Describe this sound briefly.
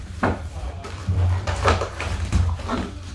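Plastic shrink-wrap crinkling and a cardboard trading-card box being handled and opened, a run of short rustles and clicks.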